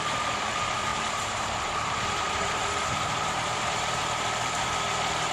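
M35 deuce-and-a-half military truck's engine running steadily at low speed as the truck creeps forward. A thin high whine rides over the engine note and slowly rises in pitch.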